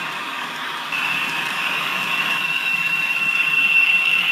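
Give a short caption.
HO scale model freight train running on the layout's track: a steady whine from the locomotives over the rolling of wheels on rail.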